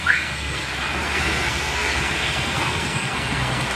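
Motorcycle engine idling, a steady low hum.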